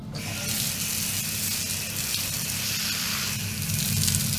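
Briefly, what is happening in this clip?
Shower heads running, water spraying onto tiles and bodies in a tiled communal shower.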